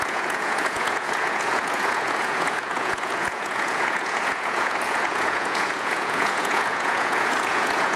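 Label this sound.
applause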